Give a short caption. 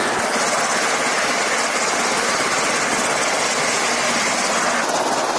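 Jet engines running on an aircraft carrier's flight deck.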